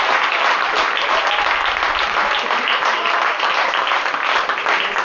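Small crowd of spectators clapping and cheering for a goal, a dense patter of handclaps that stops abruptly at the end.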